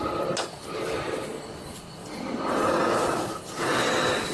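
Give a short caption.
Close, heavy breathing of two people with faces pressed together: several slow, noisy breaths in and out.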